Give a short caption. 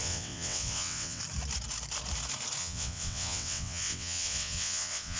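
Aluminium foil crinkling and rustling as it is pulled off the roll, handled and smoothed flat by hand: a dense run of small crackles.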